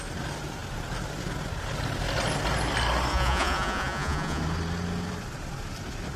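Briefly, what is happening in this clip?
A truck driving past on the road.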